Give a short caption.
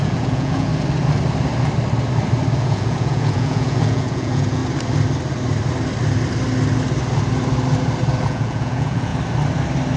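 Diesel locomotive engine running with a steady low drone as it hauls a goods train past.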